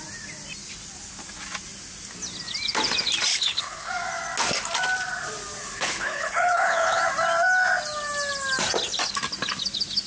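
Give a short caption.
An axe splitting firewood logs.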